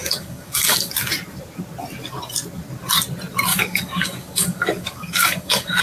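A woman chewing a mouthful of homemade pita pizza: faint, irregular clicks of lips and mouth, a few a second, with the sharpest near the end.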